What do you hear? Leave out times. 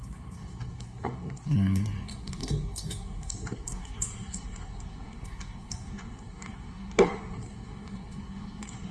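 A baby monkey being spoon-fed porridge: faint wet smacking and chewing with scattered small clicks of a metal spoon.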